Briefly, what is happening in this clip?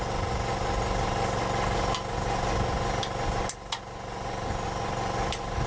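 Hydraulic press's pump motor running steadily with a constant hum.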